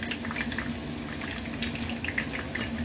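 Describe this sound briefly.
Breaded chicken fillets shallow-frying in hot oil in a pan: a steady sizzle full of small crackles and pops, over a steady low hum.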